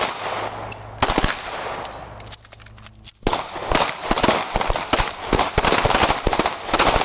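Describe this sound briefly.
Several semi-automatic pistols firing at once along a shooting line: a dense, rapid string of overlapping shots.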